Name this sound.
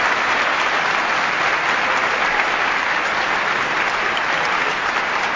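audience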